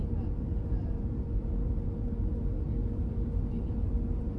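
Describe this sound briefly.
Airliner cabin noise in flight: a steady deep rumble with a constant hum running over it.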